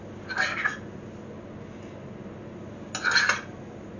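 A metal teaspoon scraping and clinking against a small glass dish of jam in two short bursts, about half a second in and again about three seconds in.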